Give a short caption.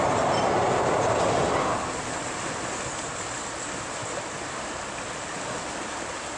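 Steady rushing of white water over a river rapid.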